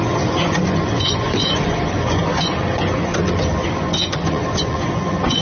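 Hydraulic copper chip briquetting press running: its pump motor gives a steady hum, with irregular metallic clicks and clinks throughout.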